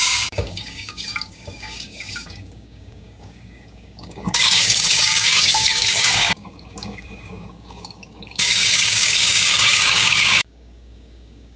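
Tap water running into a glass baking dish in a stainless-steel sink to rinse rice, in two runs of about two seconds each, with rice and water swished by hand in between. A short loud pour comes right at the start.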